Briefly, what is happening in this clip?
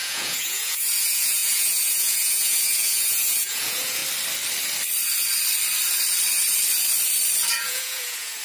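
Angle grinder grinding stainless steel pipe, a loud high-pitched grinding whose pitch dips and recovers again and again as the disc is pressed into the metal. It stops and starts several times.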